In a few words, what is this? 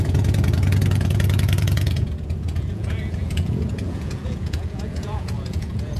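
motorcycle engine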